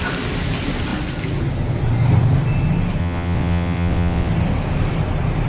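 Boiled beef chunks sizzling and steaming in a frying pan on a gas stove, over a steady low rumble. About one and a half seconds in, a glass lid goes on the pan and the sizzle grows duller.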